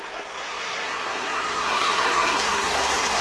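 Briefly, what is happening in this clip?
Two SNCF BB 22200 electric locomotives, each hauling Corail coaches, pass one after the other, their wheels rolling on the rails.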